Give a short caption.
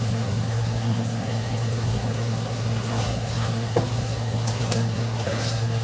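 Black bean sauce sizzling in a pan around a whole fried pomfret as it is moved with a spatula.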